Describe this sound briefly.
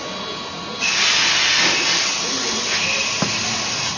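Handheld heat gun's fan blowing hot air onto a car bumper to soften it for dent repair.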